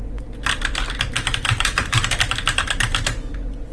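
Typing on a computer keyboard: a quick, steady run of key clicks that starts just under a second in and stops about three seconds later.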